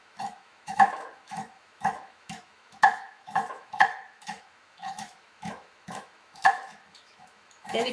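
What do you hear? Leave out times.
Chef's knife chopping roasted shelled pistachios on a wooden cutting board.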